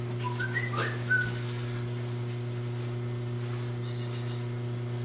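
A steady low electrical hum, with a quick run of four or five short whistled notes about half a second in and a few light clicks.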